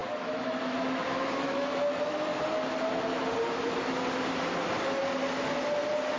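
Taiwan Railways EMU500 electric multiple unit pulling away from the platform: its traction motors whine in several tones that rise steadily in pitch as it accelerates, over a steady hum and running noise.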